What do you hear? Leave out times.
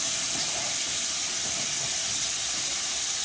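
Steam locomotive hissing steadily, from GWR 4-4-0 No. 3440 City of Truro.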